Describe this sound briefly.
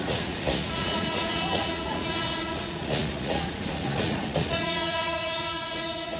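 Goods train of empty flat wagons rolling past, wheels clacking over rail joints with a low rumble.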